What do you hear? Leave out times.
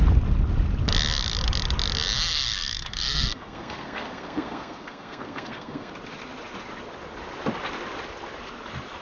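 Wind buffeting the microphone over the rush of water along a sailboat's hull under sail.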